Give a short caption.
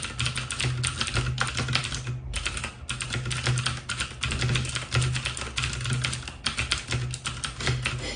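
Fast, continuous typing on a WASD Code 87-key mechanical keyboard with clicky Cherry MX Blue switches: a dense stream of sharp key clicks with a few brief pauses.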